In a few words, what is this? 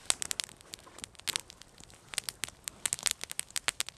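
campfire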